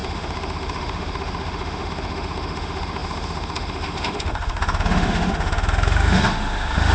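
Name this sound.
tractor engine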